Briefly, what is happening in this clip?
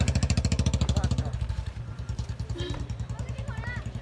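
Motorcycle engine running with a fast, even beat, heard close from the bike itself.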